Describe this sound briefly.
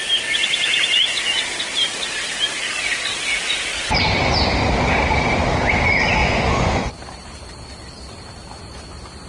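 Wild birds chirping and singing outdoors in a run of short clips.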